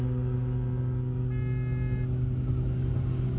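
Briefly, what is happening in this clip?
Many motorcycle engines running and revving, with long steady horn blasts held over them.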